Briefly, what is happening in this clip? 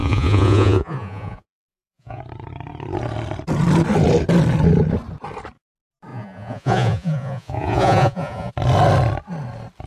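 Jaguar roaring.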